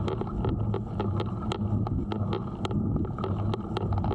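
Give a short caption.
Steady, muffled wind and road noise on a bike-mounted camera while riding along an asphalt lane: wind buffeting the microphone over the rumble of the tyres, with frequent small clicks and rattles from the bike going over the rough surface.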